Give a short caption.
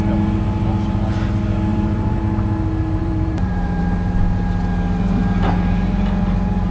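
A large engine running steadily.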